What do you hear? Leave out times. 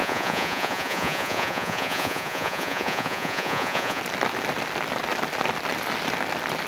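Steady rain falling on a tarp and the wet forest ground, with single sharper drop hits now and then.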